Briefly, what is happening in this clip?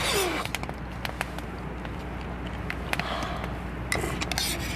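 Light clinks and scrapes of spoons against a metal pot and a cup during a meal, with a few sharp clicks scattered through.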